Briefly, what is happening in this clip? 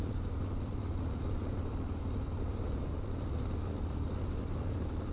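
Harley-Davidson Dyna V-twin motorcycle engine running steadily while riding, heard from the handlebars, with wind noise over it.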